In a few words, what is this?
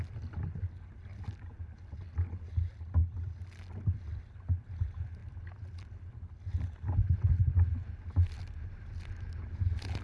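water splashing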